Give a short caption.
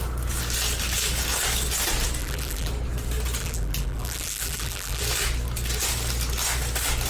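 Foil trading-card pack wrappers being torn open and crinkled while baseball cards are handled: an irregular run of short crinkles and snaps over a steady low hum.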